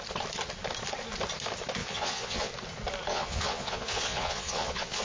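Footsteps of several people walking briskly on a dirt path, with the gear they carry rattling, in an irregular patter of clicks and knocks.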